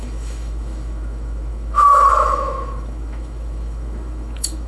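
A single voiced sigh, about two seconds in and lasting about a second, falling slightly in pitch; a faint click near the end.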